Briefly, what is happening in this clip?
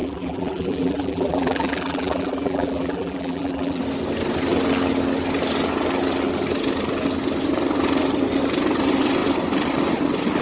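Large search-and-rescue helicopter flying in and hovering low overhead.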